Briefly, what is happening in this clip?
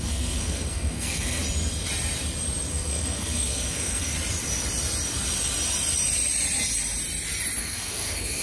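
Double-stack container well cars of a freight train rolling past on a curve: a steady low rumble from the wheels on the rails, with thin, high wheel squeal that comes and goes.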